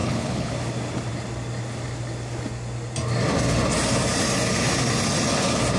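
Professional steam iron pressing a wool trouser leg. Over a steady low hum, a steady hiss of steam and iron on cloth starts sharply about three seconds in and holds.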